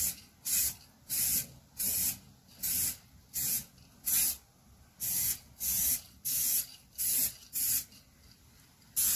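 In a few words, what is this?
spray paint can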